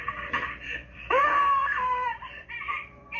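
A voice over a telephone line making strained, high-pitched whimpering and wailing cries rather than words, with a long wavering wail about a second in and shorter cries after it. It sounds like someone being choked or crying.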